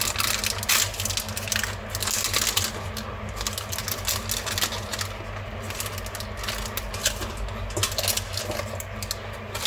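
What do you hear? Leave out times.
Lemona vitamin powder packs and their yellow paper and plastic wrapping rustling and crinkling as they are handled and unwrapped, with irregular small clicks and a few sharper taps.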